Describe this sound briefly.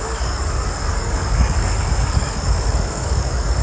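Steady high buzzing of insects, with wind rumbling on the microphone and a few short bird chirps.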